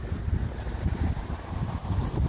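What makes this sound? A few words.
wind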